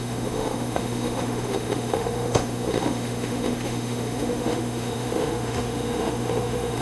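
N scale model steam locomotive, a Micro-Ace 2-8-0 rebuilt as an 0-8-0, running past with its freight cars: a steady low purr from its small motor and wheels on the track, with scattered light clicks and one sharper click about two and a half seconds in.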